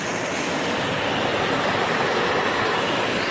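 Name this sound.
stream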